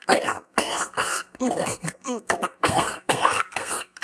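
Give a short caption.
Close-miked eating sounds from a lobster mukbang: irregular smacking, slurping and chewing bursts.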